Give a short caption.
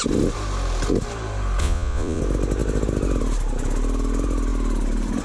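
Beta RR 300 two-stroke enduro motorcycle engine running quietly at low revs.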